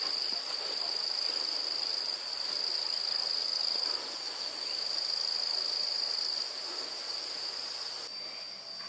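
Steady high-pitched trilling of insects, starting abruptly and dipping slightly a couple of times.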